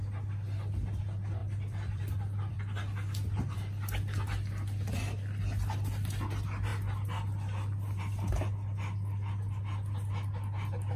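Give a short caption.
Dogs panting.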